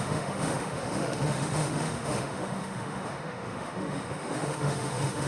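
Passenger train running along the track: a steady noise with a strong low hum.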